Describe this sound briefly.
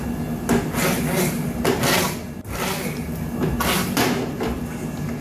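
Hand-held immersion blender running in chunky tomato sauce in a stainless steel skillet. Its motor hums steadily, with several louder surges of churning and splashing as tomato chunks are puréed to thicken the sauce.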